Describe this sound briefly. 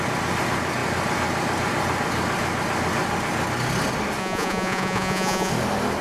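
Ferguson TEF 20's four-cylinder diesel engine idling steadily, left running so radiator sealant circulates through the leaking cooling system.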